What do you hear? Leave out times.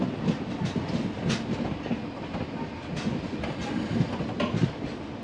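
Passenger coach wheels clicking and clattering over rail joints and points as the train rolls into a station, heard from the coach doorway.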